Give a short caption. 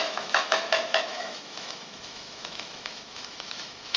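Metal spatula scraping and clacking against a nonstick pan while stirring and breaking up scrambled eggs.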